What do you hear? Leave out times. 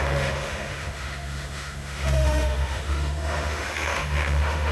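Specter 700 electric RC helicopter flying 3D, its main rotor beating steadily at a governed 2200 rpm headspeed, with the motor and tail rotor whine rising and falling as it manoeuvres.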